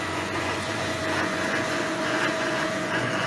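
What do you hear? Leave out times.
Bomar STG 220 metal-cutting band saw running: a steady, even machine hum with a constant whine over it.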